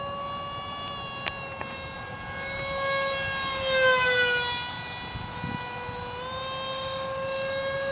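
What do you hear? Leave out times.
Electric ducted-fan whine of a 50 mm EDF radio-control F-22 Raptor jet in flight, its pitch stepping up and down with the throttle.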